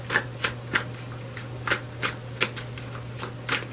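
A deck of tarot cards being shuffled by hand: a run of short, crisp card flicks, about three a second.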